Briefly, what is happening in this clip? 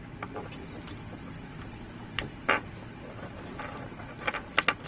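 Metal clicks and clinks from the parts of a stainless alarm padlock being handled and fitted together.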